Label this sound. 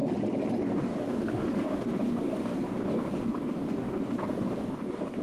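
spa blower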